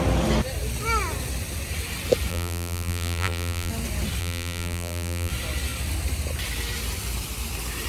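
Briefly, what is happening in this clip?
Outdoor ambience with a steady low rumble, broken by a few short pitched calls.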